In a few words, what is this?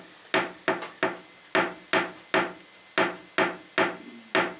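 tapping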